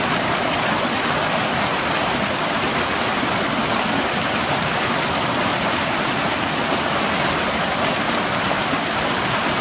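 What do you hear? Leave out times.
Water pouring over a small waterfall into a foaming pool, making a steady, unbroken rush.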